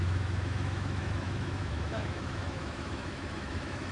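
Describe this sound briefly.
A tyre inflator gauge on a motorcycle tyre valve releasing short bursts of compressed-air hiss while the pressure is set to 33 psi.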